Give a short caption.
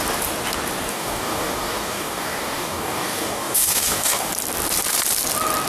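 Footsteps and rustling in grass and undergrowth.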